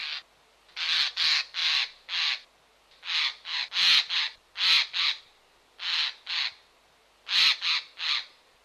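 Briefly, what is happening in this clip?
Eurasian jay screeching.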